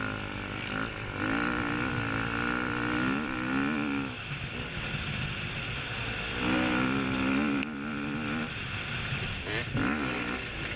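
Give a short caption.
Motocross bike engine heard from on board, revving up and easing off again and again as the rider works the throttle and gears over the track.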